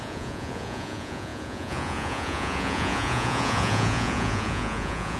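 A motor vehicle passing by: engine and road noise swell from about one and a half seconds in, peak a little past the middle with a low engine hum, then fade.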